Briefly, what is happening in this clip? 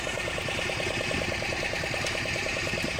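A small boat engine idling with a rapid, even beat, under the splashing of caged fish thrashing at the surface as they take feed.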